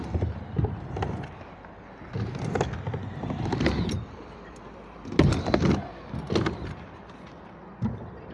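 Stunt scooter wheels rolling over skatepark ramps in several separate runs, each a second or two long, with a single sharp knock near the end.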